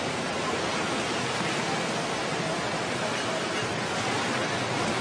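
Floodwater of the swollen Ganges river rushing past in a steady, unbroken wash of noise.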